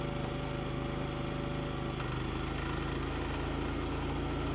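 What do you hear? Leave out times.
Gas engine of a NorthStar 37-ton hydraulic log splitter running steadily.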